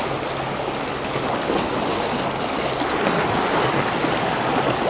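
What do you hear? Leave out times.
Sea water washing against shoreline rocks: a steady, even rush, with a few faint knocks.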